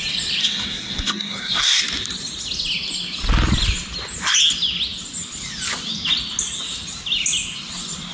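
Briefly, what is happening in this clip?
Wild songbirds chirping and calling, many short scattered calls overlapping, with a few thumps.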